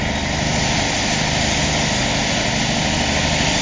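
Fire engine running steadily, its low even drone typical of an engine driving the pump, with a steady hiss of hose spray and steam as water hits the hot car.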